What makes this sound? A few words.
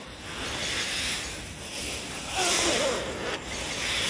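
fabric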